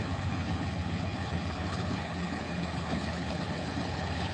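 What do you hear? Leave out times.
Canadian Pacific GE AC4400CW diesel locomotives working under power, a deep steady engine drone that grows steadily louder as the train approaches and comes alongside.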